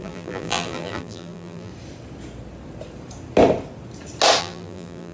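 A plastic blender cup and its lid being handled: a light knock about a second in, then two louder sharp knocks or clatters less than a second apart, the first the loudest.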